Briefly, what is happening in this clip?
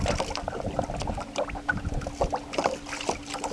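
Aluminum fishing boat's hull rocking on the water, with water slapping and gurgling against it and many short knocks and clatters of people moving on the deck.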